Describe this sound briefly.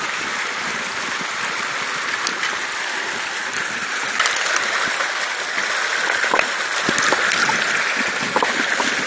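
Mountain stream running over rocks, a steady rush of water.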